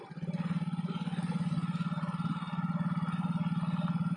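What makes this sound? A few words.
motorcycle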